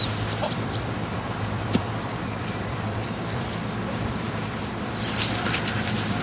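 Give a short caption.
A high dog training whistle.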